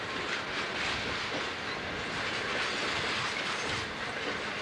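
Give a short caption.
Coal hopper cars of a long freight train rolling past steadily, wheels clicking over the rail joints along with a continuous rumble and rattle of the cars.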